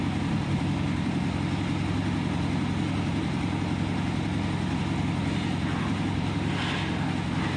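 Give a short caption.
An engine idling steadily, a continuous low hum that keeps an even level, with a few faint short knocks over it.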